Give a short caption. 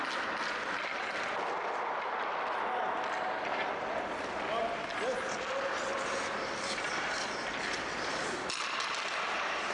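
Indoor ice rink practice noise: a steady wash of sound with faint distant voices and calls through it.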